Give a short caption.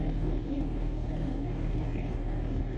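Hydrofoil ferry's diesel engines running with a steady low rumble as it manoeuvres off the quay, propeller wash churning the water.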